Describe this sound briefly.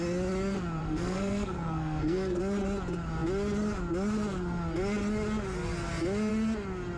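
Dirt bike engine running hard under a rider, its pitch climbing and dropping again and again as it revs and shifts.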